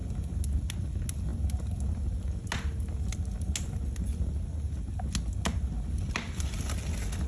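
Cardboard cereal box and a log burning in a fireplace: irregular sharp pops and crackles over a steady low rumble of flame. The two loudest pops come about three and a half seconds apart, the second followed by a brief hiss.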